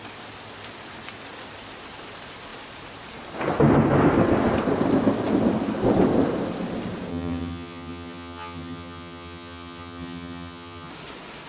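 Steady heavy rain falling, broken about three and a half seconds in by a sudden loud clap of thunder that rumbles on for several seconds before fading back under the rain.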